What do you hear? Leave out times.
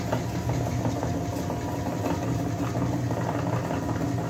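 Meat grinder running steadily while grinding dry cookies into crumbs: a constant motor-like hum with an even grinding rattle that never changes.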